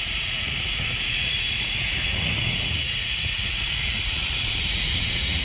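Zipline trolley pulleys running fast along a steel cable: a steady, high, hissing whir, with wind rushing over the microphone beneath it.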